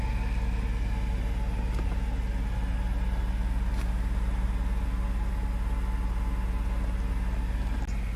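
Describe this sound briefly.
Mercedes W124 300E's M103 3.0-litre straight-six idling steadily. It is heard first over the open engine bay.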